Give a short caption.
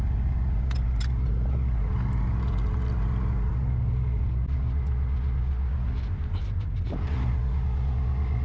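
A large engine idling steadily, a constant low hum, with a few light clinks and knocks scattered through it.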